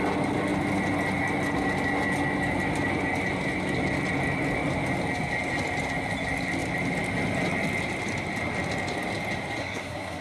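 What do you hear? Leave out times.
Large-scale model trains, including Aristocraft Roadrailer cars, running on garden track: electric motors whirring and wheels rolling on the rails, with a steady high whine.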